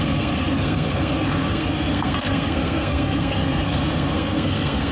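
Steady low rumbling noise, with a single sharp click about two and a half seconds in.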